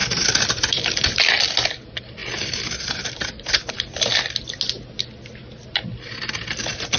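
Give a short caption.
Snap-off utility knife blade scraping and shaving a crumbly bar of soap, giving crackly, crunchy scrapes.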